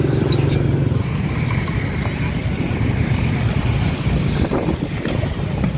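Steady rumble of road traffic with motorbike engines running, loudest in the first second.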